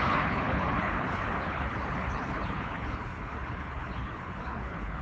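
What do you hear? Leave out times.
Street traffic: cars driving past on the road close by.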